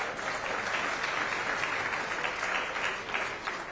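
Audience applauding: a steady clatter of many hands clapping that dies away near the end.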